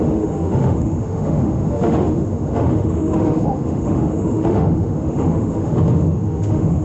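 783-series electric train running at speed, heard from inside the front car: a steady rumble of wheels on rail with a clack about every second as the wheels cross rail joints.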